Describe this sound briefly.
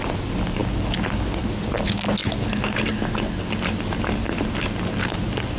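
Chewing and biting into a club sandwich of toasted bread and lettuce: soft mouth clicks.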